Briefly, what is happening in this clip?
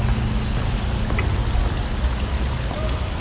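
Outdoor park ambience: a steady soft hiss over a low rumble, with a few faint irregular taps and faint chirps.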